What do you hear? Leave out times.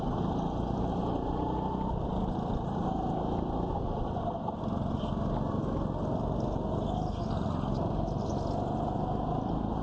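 Go-kart engines running hard, the driver's own engine's pitch climbing on the straights and dropping back into the corners, over and over, with other karts close by.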